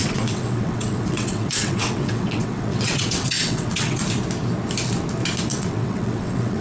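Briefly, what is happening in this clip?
Scattered clicks and light clatter of a Hot Toys War Machine Mk IV 1/6-scale diecast figure being handled and posed, its joints and armour parts knocking as the limbs are set, over a steady low hum of room tone.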